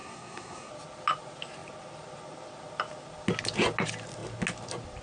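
Wooden spoon mixing softened cream cheese and butter in a glass bowl: a lone click, then in the second half a quick run of knocks and scrapes of the spoon against the glass.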